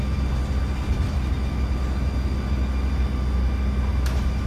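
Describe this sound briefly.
Dennis Dart single-deck bus on the move, heard from inside the passenger saloon: a steady low engine drone with road noise and a faint steady whine, and a few faint clicks.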